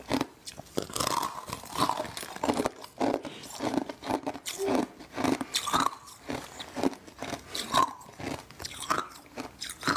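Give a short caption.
Biting and chewing a frozen block of white crushed ice: an unbroken, irregular run of sharp crunches and cracks as the ice breaks between the teeth.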